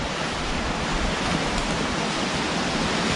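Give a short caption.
Steady wind rushing, with a low buffeting rumble on the microphone.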